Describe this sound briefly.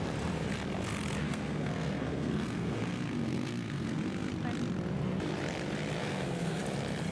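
Racing quad bike (ATV) engines at speed, the engine note rising and falling with the throttle.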